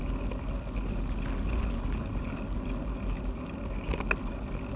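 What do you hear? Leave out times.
Steady rumble of bicycle tyres rolling on a tarmac path, mixed with wind on the microphone as the bike rides along.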